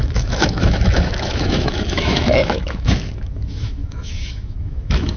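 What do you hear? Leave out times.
Clear plastic bag crinkling and rustling as it is handled.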